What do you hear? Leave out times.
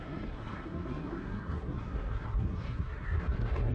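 Wind buffeting the microphone over water rushing and splashing along an OC1 outrigger canoe's hull and paddles in small ocean bumps: a steady, gusting rumble.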